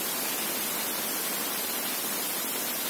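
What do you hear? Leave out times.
4000 W laser cutting machine cutting 10 mm stainless steel.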